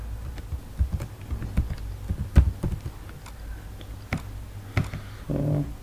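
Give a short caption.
Typing on a computer keyboard: irregular key clicks, a few of them louder keystrokes, over a steady low electrical hum.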